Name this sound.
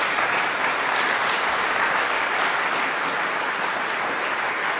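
applause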